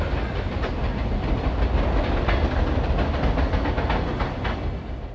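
Rumble of a freight train moving away along the track, with a few sharp wheel clicks over rail joints. The sound cuts off suddenly near the end.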